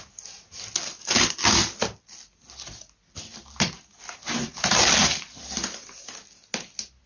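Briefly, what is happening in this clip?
Scissors cutting through brown packing tape and the cardboard of a shipping box, with tape and cardboard tearing and rasping in irregular spells broken by short pauses, some snaps sharp and loud.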